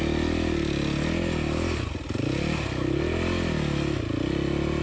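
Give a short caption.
Dirt bike engine pulling away as the clutch is let out, its revs rising and falling again and again as the throttle is worked over rocks and sand.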